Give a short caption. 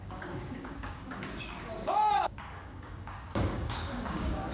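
Table tennis rallies: the ball clicking back and forth off the bats and the table in quick succession, with short breaks between points.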